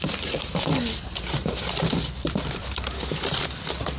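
Rummaging through a box of cosmetics products: irregular clicks and knocks of plastic bottles and packaging being moved and picked up.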